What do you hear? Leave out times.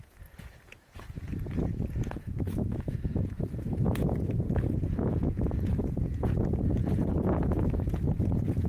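Wind buffeting a phone's microphone.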